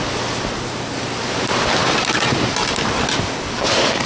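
A handful of short, sharp taps and clicks at uneven intervals over faint room hiss, starting about halfway through.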